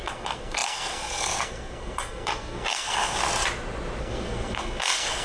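Power ratchet with a 10 mm socket running in several short bursts as it backs out the ignition-coil bolts, with sharp clicks of metal on metal between the runs.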